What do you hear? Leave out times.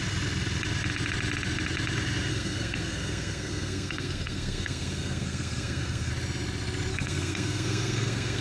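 Ducati Paso 750's 90-degree V-twin running at low speed under a rider and passenger, heard from the helmet, with frequent light clicks and clatter.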